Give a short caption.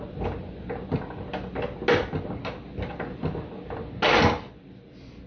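Small clicks and knocks of the plastic ice maker unit and its screws being handled and fitted by hand.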